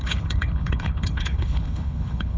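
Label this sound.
metal bracket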